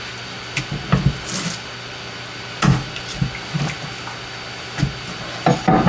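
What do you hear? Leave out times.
Knife and fish being worked on a wooden cutting board during sea bass filleting.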